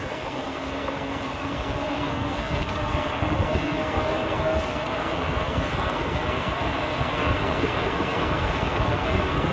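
Wind rushing over the microphone of a moving rider, with road noise from riding along a paved road. A faint steady hum rises slightly in pitch partway through.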